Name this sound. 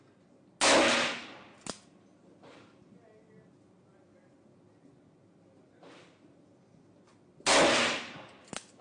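revolver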